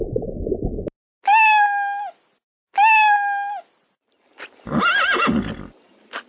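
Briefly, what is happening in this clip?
A string of separate animal calls.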